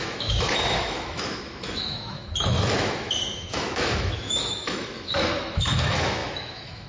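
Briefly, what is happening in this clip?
A squash rally: the ball struck again and again by the rackets and off the walls, each hit a sharp crack with a low thud, echoing around the court. Short high squeaks come in between the hits.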